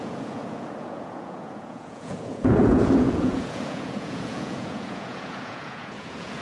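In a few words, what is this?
boom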